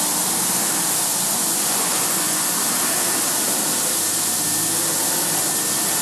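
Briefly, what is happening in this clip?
Small CNC milling machine running a program: its servo-driven axes whir with low tones that keep changing pitch, under a steady high hiss.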